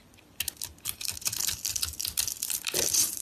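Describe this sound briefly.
Snap-off utility knife blade cutting and scraping into a dry bar of soap: repeated crisp crackling strokes as flakes and chunks break away, with short pauses between.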